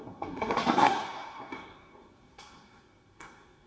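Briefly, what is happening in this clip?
Hand work on a car's lower control arm bushing and bolt.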